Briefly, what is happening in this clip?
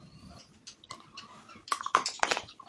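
Fired clay pot pieces bitten and crunched close to the microphone: sharp, crisp cracks coming irregularly.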